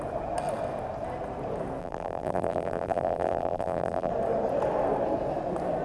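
Table tennis ball clicking lightly against paddles and the table during a rally, over a steady murmur of voices echoing in a gymnasium.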